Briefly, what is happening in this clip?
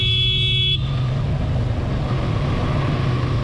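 Motorcycle engine running steadily under riding load, with wind and road noise, at moderate road speed.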